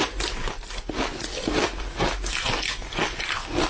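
Refrozen shaved ice coated in matcha powder being bitten and chewed: an irregular run of sharp crunches, several each second.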